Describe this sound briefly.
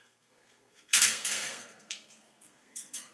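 Irregular clattering and knocking of a plastic ball and a macaw's beak against the metal wire top of a cage, as the blue-and-gold macaw plays with the ball. It comes in separate bursts.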